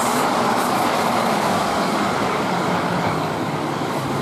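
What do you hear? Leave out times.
Motor-vehicle engines running.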